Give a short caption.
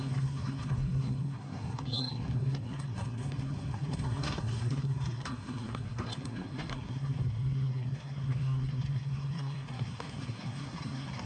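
Toyota 4Runner's engine running steadily at low speed while it reverses a boat trailer, with scattered crunches from the tyres rolling over dry leaves and dirt.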